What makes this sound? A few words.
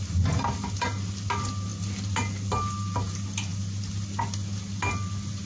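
frying garlic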